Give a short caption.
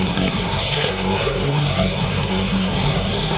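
Shurflo diaphragm pump running steadily, pulling vacuum on maple sap tubing.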